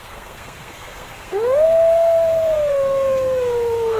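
A canine howl: one long call that starts about one and a half seconds in, rises quickly, then slides slowly down in pitch for about three seconds.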